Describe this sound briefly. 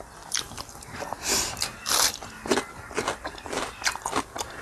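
Close-miked eating sounds of a person chewing a hand-eaten meal of dhido and meat. Irregular wet lip smacks and clicks run throughout.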